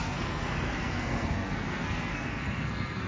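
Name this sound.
vehicle noise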